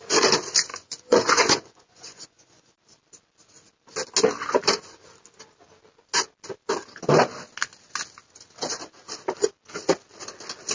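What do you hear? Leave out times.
Handling noise from an old metal-cased stereo cassette player being lifted and turned over: scattered short clicks and knocks, with a few longer scraping, rattling clusters in between.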